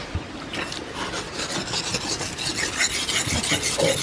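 Steel knife blade being stroked back and forth by hand across a large natural sharpening stone, a repeated scraping rasp as the edge is honed.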